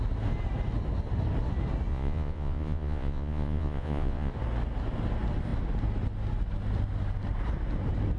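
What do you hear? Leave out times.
BMW R1200 boxer-twin motorcycle engine running at a steady cruise, with wind noise on the helmet-mounted microphone.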